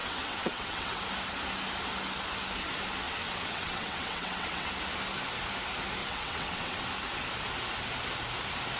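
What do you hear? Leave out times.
Steady hiss of the cabin of a McDonnell Douglas MD-80 taxiing, its rear-mounted engines at idle.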